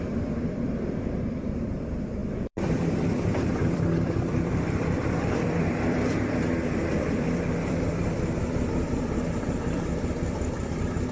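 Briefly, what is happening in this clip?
D12E diesel-electric locomotive running with a train, its engine hum steady under the noise of the wagons on the rails.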